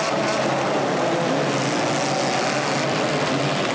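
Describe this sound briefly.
Several compact demolition-derby cars' engines running and revving at once in an indoor arena, their overlapping revs rising and falling continuously.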